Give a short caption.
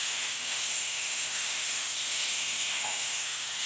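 Shower running: a steady hiss of water spraying from the shower head onto a person and the tiled floor.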